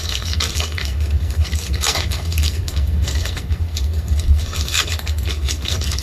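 Thin plastic bag crinkling and tearing as it is opened by hand, in scattered short crackles, the sharpest about one and a half seconds in.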